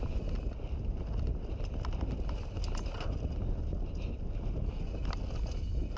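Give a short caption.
A Propain Rage downhill mountain bike ridden fast down a dirt trail, heard from a camera on the bike or rider. There is a constant low rumble of tyres and wind, with many sharp rattles and clatters from the bike as it takes the bumps.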